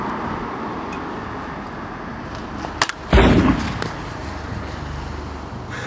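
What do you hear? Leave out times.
A sharp click.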